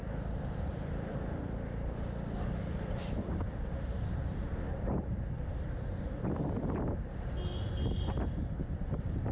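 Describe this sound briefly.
Wind rushing over the microphone of an inline speed skater moving at racing speed, over the steady rolling of inline skate wheels on asphalt, with a few brief knocks.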